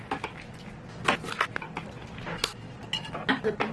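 Metal spoons and forks clinking and scraping as two people eat off a plastic-covered table: a string of irregular sharp clicks, a few a second, some with a short ring.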